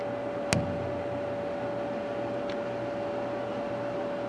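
Steady mechanical hum with a constant high tone, the background of an indoor room. One sharp click about half a second in and a fainter tick near the end.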